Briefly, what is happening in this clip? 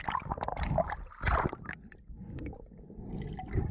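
A diver breathing a few times at the surface.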